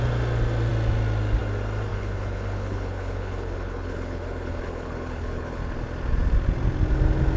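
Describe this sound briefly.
BMW R1250 RT's boxer-twin engine running at an easy cruise.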